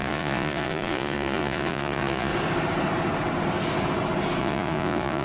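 ENERPAT VB 30S vertical baler's electric hydraulic pump running steadily: a loud hum with a whine. The whine changes pitch about a second in.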